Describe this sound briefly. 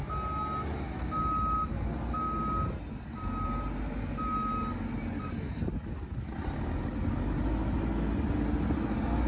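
JCB 3CX backhoe loader's diesel engine running, rising and falling in pitch as the machine drives and works its loader bucket.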